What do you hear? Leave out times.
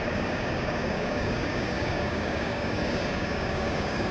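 E7 series Shinkansen train pulling into the platform on arrival, its cars running past in a steady rush and rumble with a faint steady whine.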